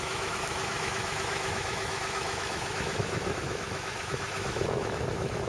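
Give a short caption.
1961 Massey Ferguson 35's 2.5-litre three-cylinder diesel engine idling steadily.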